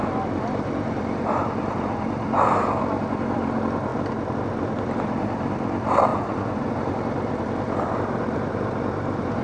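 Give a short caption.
Motorcycle engine running steadily, heard from on the bike with wind noise.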